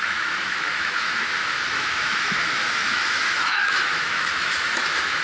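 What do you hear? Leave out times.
Outdoor clay-court tennis match: a steady background hiss with a few isolated sharp hits of racket on ball.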